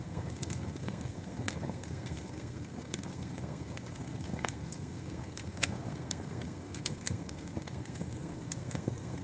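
Log fire crackling in a fireplace: a steady low rumble of flames with sharp pops and snaps at irregular intervals.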